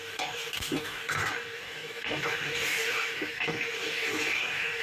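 Pieces of mutton trotters clinking and knocking against an aluminium pressure cooker as they are turned over in hot oil, with a soft sizzle and a steady hum underneath.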